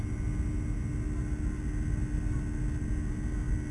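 Jet airliner's engines running on the ground, heard inside the passenger cabin: a steady low rumble with a constant hum.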